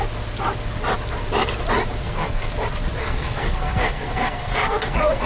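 A dog panting close by, in quick, uneven breaths.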